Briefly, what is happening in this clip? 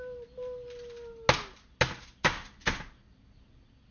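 Someone humming one held note.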